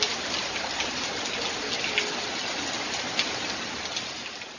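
Heavy rain pouring down: a dense, steady hiss with many single drops splashing close by. It fades out near the end.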